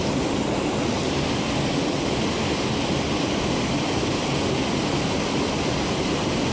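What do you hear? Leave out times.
Creek water rushing steadily over small rock cascades into a pool, a constant even roar.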